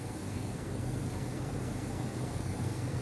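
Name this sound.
fan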